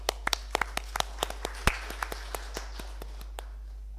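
Small audience applauding in distinct, scattered hand claps that start abruptly, thin out and die away after about three and a half seconds.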